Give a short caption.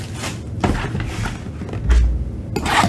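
Cardboard trading-card box being torn open by hand.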